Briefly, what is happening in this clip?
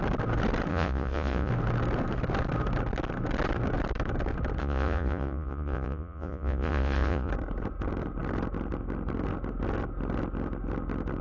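Tractor engine running steadily under a loud rushing of snow pushed along by the side-wing plow.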